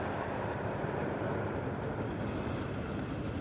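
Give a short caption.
Gunfire from AH-1Z Viper attack helicopters over a target range.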